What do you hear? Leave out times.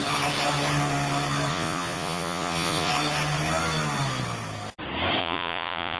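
Hero Honda CBZ single-cylinder motorcycle engine held at high revs while the bike is spun round on its side in loose dirt.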